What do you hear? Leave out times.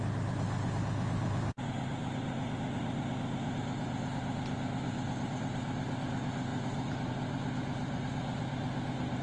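Heavy diesel truck engine running steadily close by, an even low drone.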